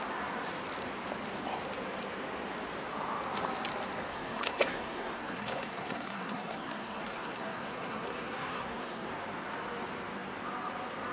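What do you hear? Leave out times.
Steady open-air rail-yard ambience with a scatter of small sharp clicks and rattles.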